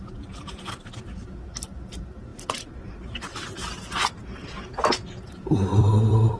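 A folding knife being handled as it comes out of its zippered pouch and plastic sleeve: light rustling and small clicks, with one sharp click about five seconds in. Near the end comes a short, steady low hum.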